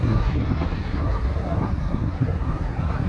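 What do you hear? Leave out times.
Wind rushing over the microphone of a paraglider in flight.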